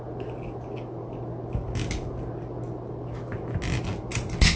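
Soft handling of deco mesh and wreath materials on a flower board, with a few short clicks and one sharp snap near the end.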